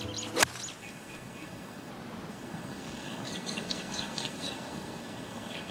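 A golf club strikes a ball in a tee shot: one sharp crack less than half a second in. A bird chirps in quick runs of short, down-sliding notes before and after the crack.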